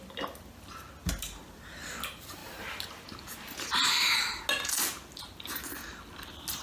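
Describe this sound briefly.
Close-up chewing and biting sounds of people eating shrimp alfredo pasta.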